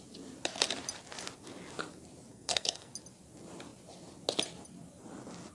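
Spoon scraping and scooping powdered sugar into a plastic measuring cup: a few short, crunchy scrapes.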